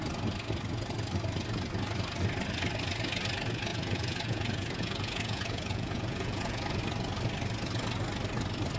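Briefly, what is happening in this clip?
Locomotive engine running steadily with rolling wheel and rail noise, heard from an open window of a slowly moving train.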